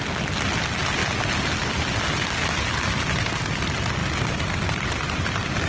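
Rain falling on a tent's fabric, heard from inside as a steady, dense patter of drops.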